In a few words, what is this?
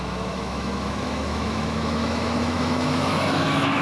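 garbage truck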